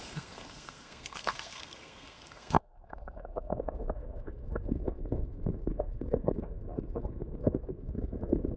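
Open-air wind noise on the microphone at the lake's edge, then a sharp knock about two and a half seconds in as the camera is plunged into the water. From then on the sound is muffled and low: underwater rumble with rapid bubbling and clicking.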